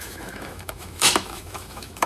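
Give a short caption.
Hard clicks and knocks from a Simplicity 7350 upright vacuum being handled.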